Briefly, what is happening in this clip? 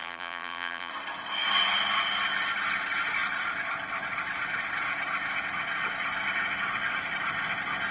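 HO-scale model train running along its track, heard from on board.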